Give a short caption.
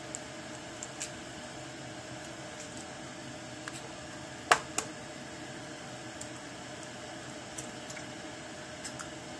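Eggs being cracked against a stainless steel bowl: three pairs of sharp taps, with a couple of fainter clicks later, over a steady kitchen hum.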